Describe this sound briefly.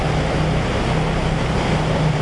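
Motorcycle engine running steadily as it wades through street floodwater, under a constant rush of water spraying off the front wheel.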